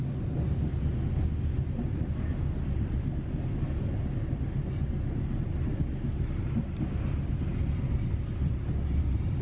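Passenger train running on curving track, heard from inside a coach: a steady, loud low rumble of the wheels on the rails, with some wind noise.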